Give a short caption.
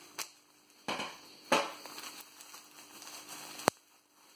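Plastic bubble wrap crinkling and rustling as a taped, wrapped bundle is unwrapped by hand, with several sharp crackles and clicks.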